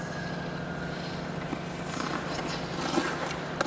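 Figure skate blades on rink ice during a loop jump demonstration. Faint gliding gives way in the second half to scraping blade strokes, with sharp blade strikes near the end at the landing. A steady low hum runs underneath.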